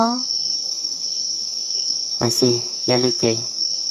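Steady chorus of crickets, a constant high chirring. A person's voice makes short vocal sounds without clear words about two and a half to three and a half seconds in.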